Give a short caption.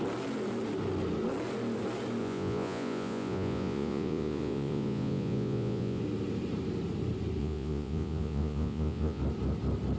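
LS V8 swapped into a GMC Syclone, with exhaust cutouts, running cold on one of its first starts.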